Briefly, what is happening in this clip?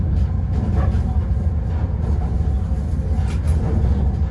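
Newag Dragon locomotive running, a steady rumble heard from the cab.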